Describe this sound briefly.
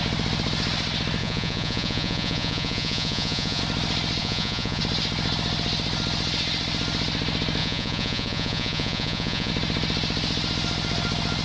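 Table-mounted circular saw ripping sengon wood into battens: a steady machine drone under the blade's high cutting whine, which eases briefly a few times between passes.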